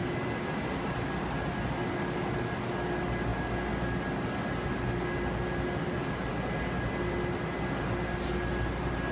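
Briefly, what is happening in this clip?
Steady running noise of industrial laundry machinery.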